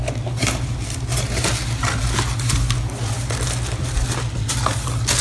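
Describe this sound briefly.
Doll-outfit packaging being opened by hand: crinkling and tearing.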